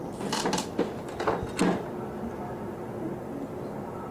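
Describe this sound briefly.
Feral cats calling.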